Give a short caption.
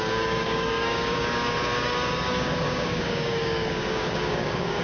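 Dwarf race car's motorcycle engine at racing speed, heard from inside the cockpit.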